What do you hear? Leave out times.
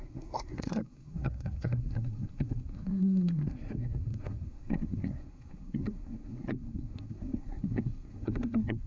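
Water noise picked up by a camera underwater as a spearfisher swims: a heavy low rumble with scattered clicks and knocks, and a few short low pitched sounds.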